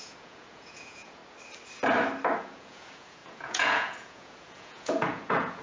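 Wooden block, one-handed bar clamp and metal combination square being handled on a wooden workbench: about five sharp knocks with a short ring, in three groups, as the block is clamped down and the square set on it, with a few faint ticks before them.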